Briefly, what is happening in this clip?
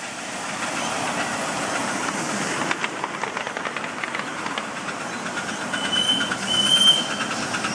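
Live steam miniature model of a 57 class steam locomotive pulling a ride-on train, running along the track with its exhaust chuffing and wheels clattering on the rails.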